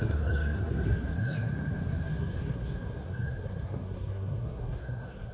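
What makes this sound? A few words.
vehicle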